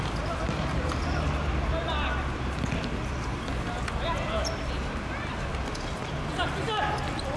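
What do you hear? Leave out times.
Five-a-side football on an artificial pitch: a few sharp thuds of the ball being kicked, over players' shouts and a steady outdoor hum.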